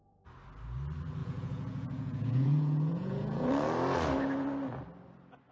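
Dodge Charger accelerating hard away from a standstill, its engine note climbing steeply in pitch. The sound is loudest about two and a half to three and a half seconds in, then falls away quickly as the car pulls off into the distance.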